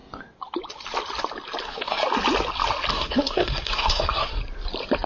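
A small hooked trout splashing and thrashing at the lake surface on a taut line. The splashing is a dense, crackling water noise that starts about a second in and keeps going.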